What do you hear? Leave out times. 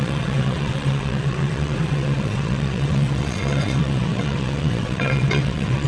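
Steady low hum of room ventilation.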